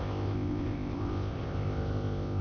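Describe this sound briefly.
Dirt bike engine running.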